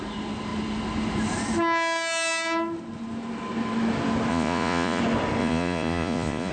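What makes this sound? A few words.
train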